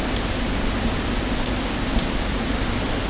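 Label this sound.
computer mouse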